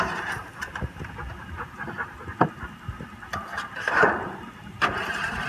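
Metal tongs clicking and scraping against a metal grill pan as grilled zucchini and squash pieces are picked up, in a few short scrapes and scattered clicks.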